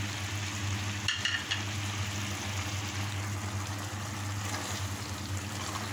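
Beef and tomato masala bubbling in an open pressure cooker as its stock cooks down, with a silicone spatula stirring through it. A steady low hum runs underneath.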